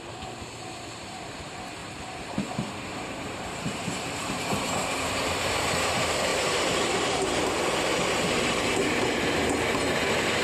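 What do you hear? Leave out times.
Sangi Railway electric commuter train receding, its wheel and rail noise fading away.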